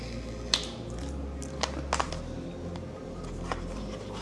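A few light clicks and taps of a white cardboard watch-band box being handled and opened, its tear strip pulled and its lid lifted; four or so separate ticks spread over the few seconds.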